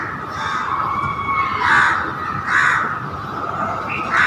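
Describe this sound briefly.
A bird calling repeatedly in the background: about six short calls at uneven intervals over a steady low hiss.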